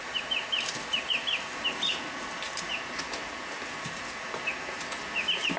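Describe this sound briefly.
Three-week-old chicks peeping in many short, high chirps, on and off throughout.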